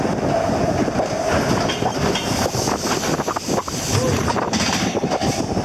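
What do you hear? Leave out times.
Roller coaster car running along its tubular steel track, a steady rattle and clatter with a wavering wheel whine.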